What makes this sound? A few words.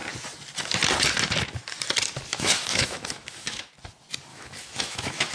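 book pages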